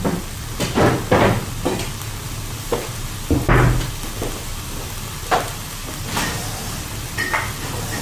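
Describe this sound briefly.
Chili paste sizzling gently in oil in a frying pan on moderate heat, a steady soft hiss. Scattered knocks and clatters cut through it.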